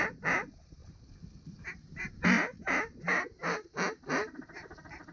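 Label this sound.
duck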